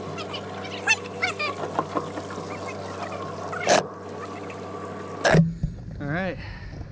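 Mercury 60 hp outboard running at a steady low idle, with a sharp knock about three and a half seconds in and another about a second and a half later. A short voice follows.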